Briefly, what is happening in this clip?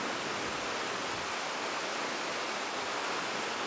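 Waterfall: water pouring over rock, a steady unbroken rush.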